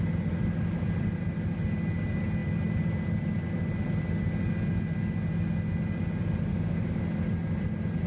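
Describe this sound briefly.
Steady engine drone of a small aircraft in flight, heard from inside its cabin, with a thin steady whine above the low drone.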